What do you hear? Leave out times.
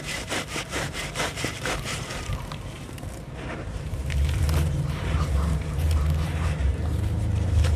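Wet, gritty charcoal sand ball squeezed and crumbled by hand in a tub of water.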